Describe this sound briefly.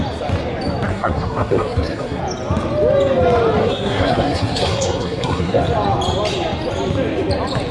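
Basketball game play on a hardwood gym floor: a ball bouncing repeatedly on the court and sneakers squeaking briefly, with players' and onlookers' voices, all echoing in a large gymnasium.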